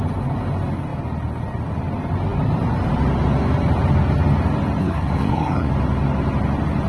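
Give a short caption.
GolAZ AKA-5225 articulated city bus heard from inside while driving: steady engine and road noise, strongest in the low range.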